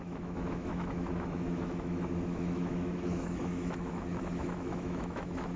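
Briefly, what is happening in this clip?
Motorboat engine running steadily at cruising speed, a constant drone with water and wind hiss over it.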